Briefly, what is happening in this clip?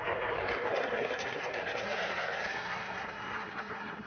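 Roar of Navy F/A-18 Super Hornet jets passing overhead.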